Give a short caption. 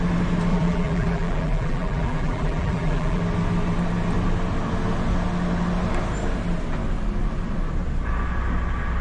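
Diesel engine of an intercity coach running hard under load, its low drone shifting pitch several times as it labours up a steep climb.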